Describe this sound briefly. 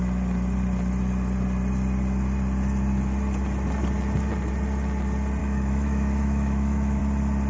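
Lada Niva's engine running steadily as the 4x4 drives through deep snow, heard from inside the cabin.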